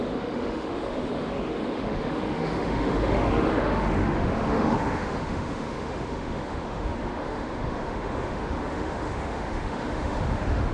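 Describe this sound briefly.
Steady wind on the microphone and tyre-on-road noise from an electric bike being ridden along a road.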